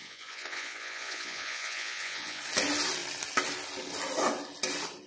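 Vinegar sizzling on hot masala in a wok. About two and a half seconds in, a metal spatula starts scraping and stirring the mixture against the pan in several strokes.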